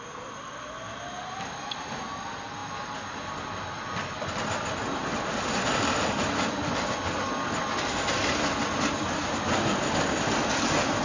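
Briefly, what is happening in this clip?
City trams running on street track.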